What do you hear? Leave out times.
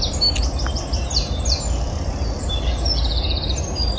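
Small songbirds singing in quick, rapidly repeated trilling phrases over a steady low background rumble.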